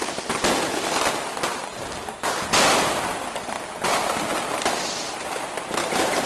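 New Year's Eve fireworks: a series of loud bangs, the loudest about three seconds in, over a constant background noise of more fireworks going off.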